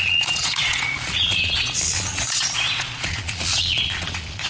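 Wild birds chirping in short calls in the surrounding woods, with a few sharp clicks and taps over a steady low hum.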